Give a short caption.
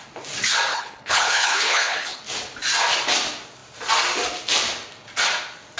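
Plastering trowel scraping the white set coat of finish plaster across a wall.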